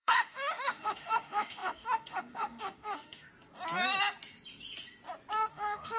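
White cockatoo calling: a rapid run of short chattering calls, about three a second, then a longer rising call about three and a half seconds in, followed by more short calls.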